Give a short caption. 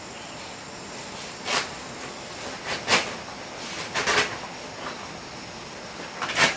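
Irregular sharp scrapes and knocks.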